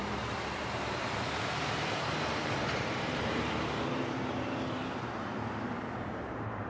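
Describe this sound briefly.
Boeing 767 on final approach.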